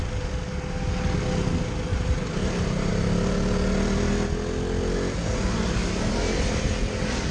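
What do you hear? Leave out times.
Single-cylinder engine of a KTM RC 200 running under way, its revs climbing and easing several times. Wind rumbles on the microphone underneath.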